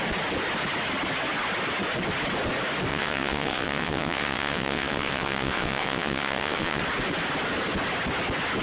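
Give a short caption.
Hail and torrential rain pelting a paved square: a dense, steady, very loud hiss with no let-up.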